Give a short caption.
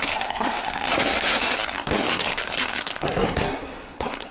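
Fireworks going off: an irregular run of sharp bangs over dense crackling pops.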